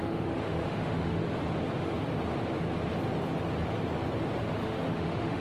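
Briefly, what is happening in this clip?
Humidification plant running, with its rotary drum air filter turning: a loud, steady machine drone and rush of moving air.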